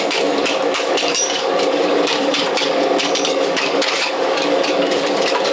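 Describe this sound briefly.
Workshop machinery running with a steady hum, overlaid by rapid, irregular sharp metallic ticks and clinks.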